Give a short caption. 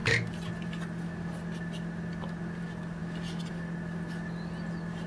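Hard plastic parts of a 3D-printed ABS purifier housing, a case fan and a HEPA filter being handled and fitted together.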